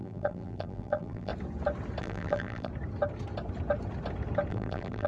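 Lorry cab's turn-signal indicator ticking steadily, about three ticks a second, over the low running of the truck's engine.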